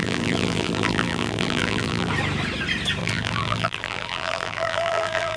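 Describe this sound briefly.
A large flock of free-range chickens clucking and chattering all at once as they crowd around a feed drum.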